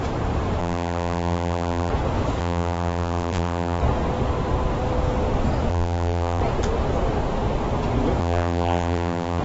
A recording of a beautiful fall day. This was taken from a porch with a Tascam DR-22WL and a windmuff. You can hear leaves, vehicles, people talking by the side of the road, wind chimes, and a few other sounds as well.
Atlanta, GA, USA, 27 November 2019